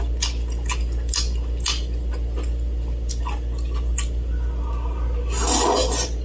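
Chewing and small clicks while eating tteokbokki with chopsticks, then a louder slurp from the bowl held at the mouth about five and a half seconds in.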